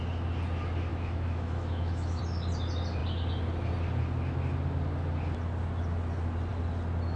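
Steady low hum with birds calling over it: a run of quick high chirps about two and a half seconds in, and another bird call near the end.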